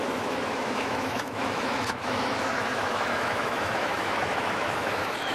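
Steady rushing noise of highway traffic passing close by, swelling a little through the middle, with a couple of faint clicks about one and a half seconds in.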